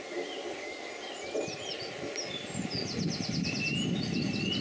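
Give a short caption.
Small songbirds singing in waterside trees: scattered high chirps and whistles.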